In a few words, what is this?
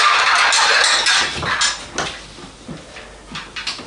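metal clatter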